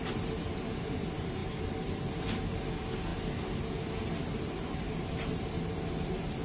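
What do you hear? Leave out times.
Semi-automatic flatbread production line running: chain-driven conveyor and dough rollers making a steady mechanical rumble with a constant hum, and occasional faint clicks.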